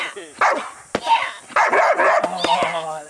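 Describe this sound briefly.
Protection-trained dog barking repeatedly from a car window at a decoy approaching the car, about six loud barks in quick succession.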